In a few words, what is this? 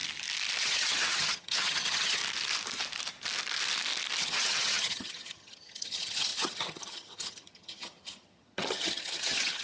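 wrapping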